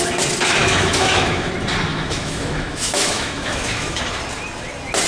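Steel pen gates and panels clanging in a large livestock barn. There are several sharp bangs close together in the first second and a half, then single bangs about three and five seconds in, each echoing off the building.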